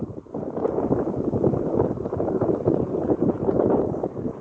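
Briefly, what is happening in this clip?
Wind buffeting a phone's microphone outdoors: a rough rushing noise that swells and dips in uneven gusts.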